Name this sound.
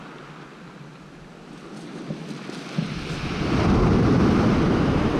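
waves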